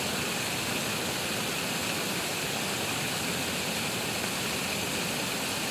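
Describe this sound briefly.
Water rushing steadily over a weir, a constant even roar of falling water.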